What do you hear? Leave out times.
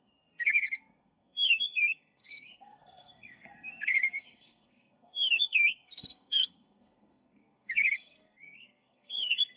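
Black-breasted oriental magpie-robin (kacer dada hitam) singing.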